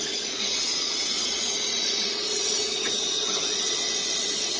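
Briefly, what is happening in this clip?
Tormach PSG612 surface grinder's Norton 5SG 46H wheel grinding across the steel top of a magnetic chuck, truing it a few tenths per pass. It makes a steady loud hiss with a held spindle whine.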